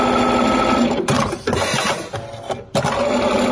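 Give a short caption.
Dematron DM-9820 industrial keyhole buttonhole sewing machine stitching at speed with a fast, steady rhythm.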